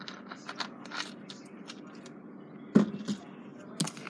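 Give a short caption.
Handling noise from a phone camera being moved against clothing: scratchy rubbing and clicks.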